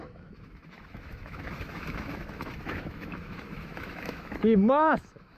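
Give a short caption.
Mountain bike riding down a rough dirt trail: steady rush and rattle of the bike over the ground.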